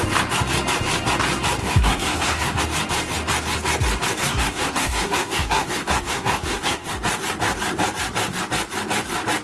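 Hand saw with a blade made from a recycled band saw blade cutting across a thin wooden board, rasping through the wood in a steady rhythm of quick back-and-forth strokes.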